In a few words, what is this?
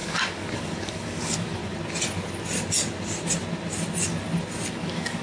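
trading cards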